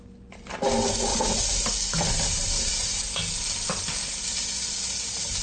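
Chopped onion hitting hot olive oil in a stainless steel pot: a loud sizzle starts suddenly about a second in and keeps going, with a wooden spoon stirring the onion and knocking against the pot.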